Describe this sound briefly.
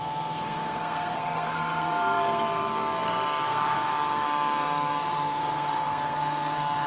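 Several radio-controlled model airplanes buzzing overhead, their motors and propellers making overlapping high whines.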